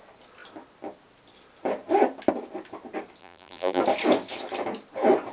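A baby vocalizing in short spells, once about one and a half seconds in and again, louder, from about three and a half seconds in.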